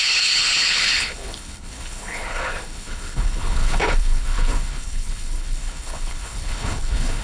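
A long hissing draw on a handheld vape lasting a little under two seconds, followed about a second later by a softer breathy exhale of a large vapour cloud. A sharp click comes about four seconds in, over low rumbling handling noise.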